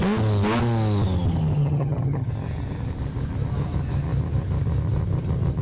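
Car engine revving up and dropping back about half a second in, then running with a steady low drone as the cars drive off.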